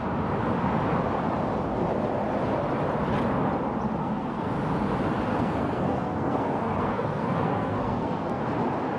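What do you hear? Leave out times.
Road traffic going by close at hand: a lorry and several cars passing one after another over a continuous traffic noise.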